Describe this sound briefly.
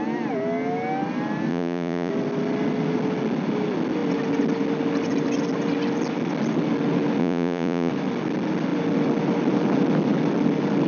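Car accelerating away from a stop, heard from inside the cabin.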